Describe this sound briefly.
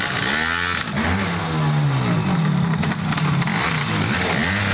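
Motorcycle engine revving hard, its pitch climbing and dropping again and again as the off-road bike is ridden fast.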